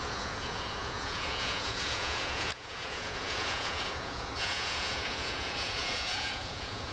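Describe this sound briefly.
Wind buffeting the microphone over the rumble of a slow freight train of covered hopper cars rolling past on the rails.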